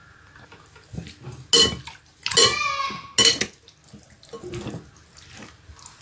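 Metal spoon clinking against a glass mixing bowl while stirring wet marinated chicken pieces: three sharp clinks, the middle one ringing briefly, then softer scraping and squishing of the meat.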